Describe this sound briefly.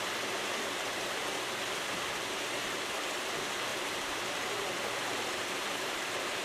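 Steady rushing noise of running, splashing water, even and unbroken throughout.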